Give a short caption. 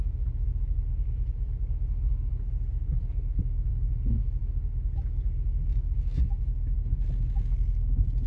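Low steady rumble inside the cabin of a Range Rover Sport crawling slowly over a rocky trail, with scattered knocks and thumps from the tyres and suspension meeting the rocks.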